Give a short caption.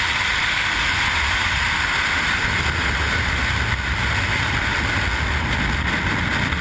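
Loud rushing wind buffeting a helmet-mounted camera's microphone as a wingsuit flyer glides through the air, with a low rumble underneath.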